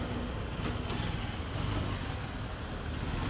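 Motorcycle running as it pulls away and rides along a street, with its engine under a steady rush of wind and road noise on the rider's action-camera microphone.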